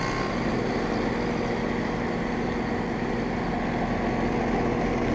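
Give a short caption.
Lennox Merit Series 3-ton heat pump's outdoor unit in a defrost cycle.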